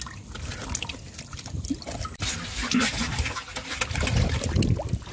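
Muddy water trickling and splashing in a shallow pool, with small scattered clicks and a single loud, sharp splash about three seconds in.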